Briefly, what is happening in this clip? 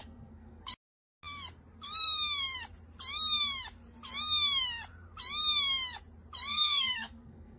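Cat meowing.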